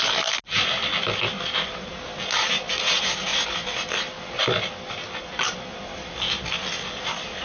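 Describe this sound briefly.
Baseball card pack wrappers being ripped open and crinkled by hand, a long dense run of tearing and rustling.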